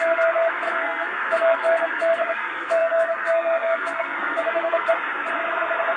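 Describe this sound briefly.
Morse code sent by hand on a straight key: a single steady medium-pitched tone keyed in dots and dashes, heard over an even hiss of simulated shortwave receiver noise. The text carries eight-dot error signs and corrections.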